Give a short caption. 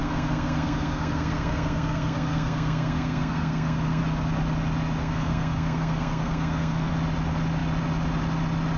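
Car engine running at a steady speed.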